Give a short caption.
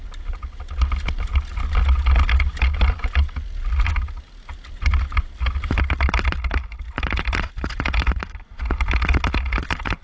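Mountain bike ridden fast downhill on a dirt trail. Wind buffets the microphone with a heavy rumble, and dense, irregular rattles and knocks come from the bike as it hits bumps and roots.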